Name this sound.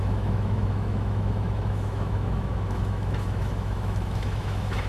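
construction machinery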